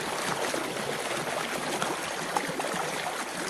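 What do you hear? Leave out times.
Water rushing steadily through a breach in a beaver dam of sticks and mud, pouring out into a shallow stream.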